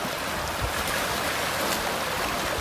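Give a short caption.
Small waves washing over a pebble beach: a steady hiss of water running through shingle.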